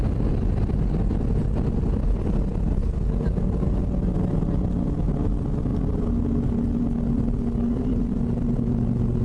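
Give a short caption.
Loud airliner cabin noise as the jet rolls along the runway: a steady rumble of engines and wheels.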